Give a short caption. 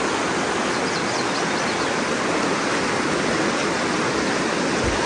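Steady rush of the Virgin River flowing over rocks, an even wash of water noise.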